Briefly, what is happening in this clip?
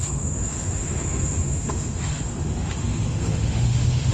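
Steady high-pitched insect trill over a low rumble, with a few faint soft clicks and rustles.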